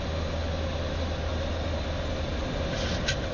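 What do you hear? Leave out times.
Steady flight-deck noise of a Boeing 737-800 climbing after takeoff.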